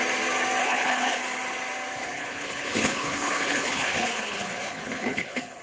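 Electric hand mixer running, its twin wire beaters whisking egg whites into foam in a ceramic bowl. The motor's whine slides down in pitch about three and a half seconds in, and the sound fades and sputters out near the end.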